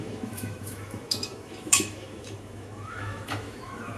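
Metal hand-press lemon squeezer clicking and clinking against a steel pot as it is worked, with one sharp clink about two seconds in, over a low steady hum.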